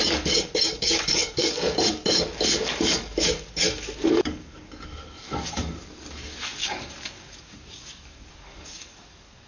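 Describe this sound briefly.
Flat-blade screwdriver scraping flaking rust off a steel knife blade held in a vise, metal grating on metal.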